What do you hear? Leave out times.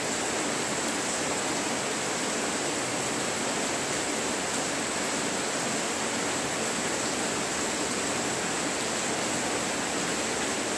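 Rain falling steadily, an even hiss with no thunder.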